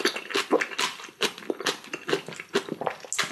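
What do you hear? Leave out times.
Close-up eating sounds of jajangmyeon with spicy kimchi: wet chewing and crunching of kimchi in a dense, irregular crackle.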